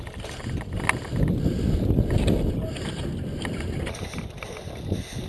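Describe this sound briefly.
Mountain bike rolling over sandstone slickrock, heard from a camera on a riding bike: a low, gusting rumble of wind on the microphone and tyre noise that swells and fades, with a few sharp clicks and rattles from the bike.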